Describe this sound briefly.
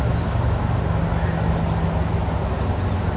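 Bicycle tyres rolling over a gravel towpath.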